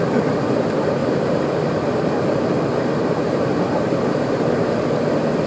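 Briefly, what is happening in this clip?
A car engine idling: a steady hum that holds level, with no revving.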